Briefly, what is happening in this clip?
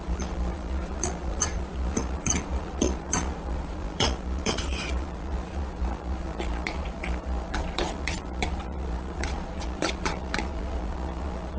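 Metal fork clinking and scraping against bowls as grated carrot and squash are scraped out of a plastic bowl into beaten egg and stirred: light irregular clicks.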